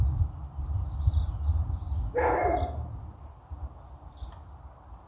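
Wind rumbling on the microphone, with a few faint bird chirps and one short animal call, about half a second long, about two and a half seconds in.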